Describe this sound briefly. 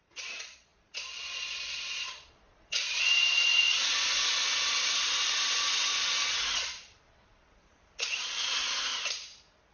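Yakee 18V brushless cordless 1/2-inch impact wrench triggered again and again while spinning free, its motor whirring with a high whine.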